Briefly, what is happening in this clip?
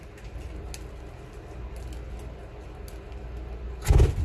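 Budgerigars pecking and cracking seed from a hand: many small, irregular clicks.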